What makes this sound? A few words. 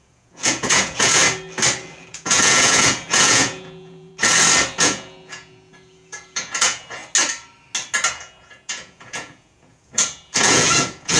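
power driver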